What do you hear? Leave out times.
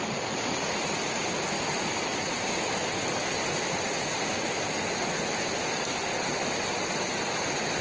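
A creek's water flowing in a steady, even rush.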